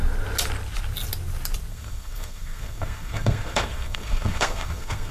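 Masking tape being picked at and peeled off finished wood by hand: scattered small clicks and crinkles at irregular intervals as fingernails work the tape's edge loose.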